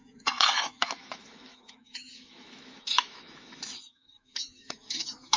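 Metal spatula scraping and knocking against a metal serving tray and ceramic plates as rice is dished out: a string of short, sharp scrapes and clinks, loudest about half a second in and near the end.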